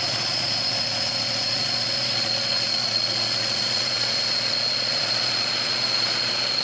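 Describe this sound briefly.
Heavy diesel tanker truck's engine labouring slowly up a steep grade: a low, steady drone under a sustained high whine, easing off gradually as the truck pulls away.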